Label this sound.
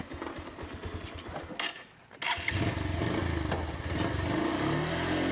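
motorcycle engine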